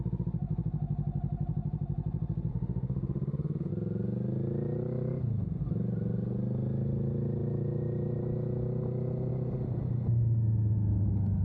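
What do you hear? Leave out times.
Kawasaki Ninja 400's parallel-twin engine under way, its pitch rising as the bike accelerates and dropping at each gear change, several times over.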